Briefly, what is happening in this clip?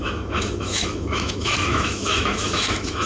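Pokémon trading cards handled in a stack: soft rustles and light clicks as cards are slid one at a time from the front to the back, at irregular intervals.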